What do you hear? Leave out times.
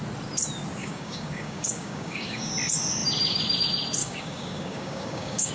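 Birds chirping and calling: sharp, high, short chirps.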